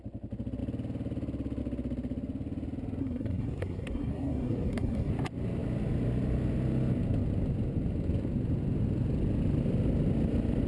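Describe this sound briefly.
Kawasaki KLR650's single-cylinder four-stroke engine running.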